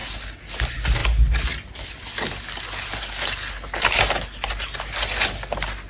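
Paper pages of a thick handmade junk journal being leafed through by hand: a run of soft rustles and flicks as the pages turn, the sharpest flick just before four seconds in, with a dull low bump around a second in.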